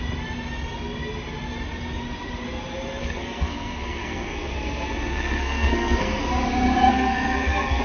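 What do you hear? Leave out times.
NSB Class 72 electric multiple unit accelerating out of the station. Its electric drive gives a whine that keeps rising in pitch, over the rumble of wheels on the rails.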